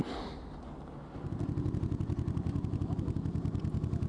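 Kawasaki ER-6n parallel-twin motorcycle engine. About one and a half seconds in it sets in abruptly and idles with a rapid, even pulsing beat.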